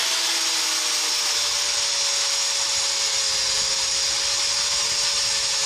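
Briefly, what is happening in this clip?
DeWalt angle grinder running at full speed with its disc cutting into a metal bracket clamped in a vise: a steady high whine over a harsh grinding hiss.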